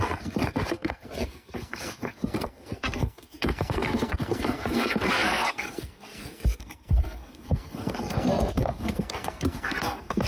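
A cat moving and pawing inside a cardboard box, with irregular thumps and scratching on the cardboard.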